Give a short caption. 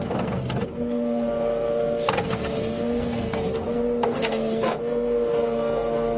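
A volumetric concrete mixer truck running, its engine and hydraulics giving a steady hum.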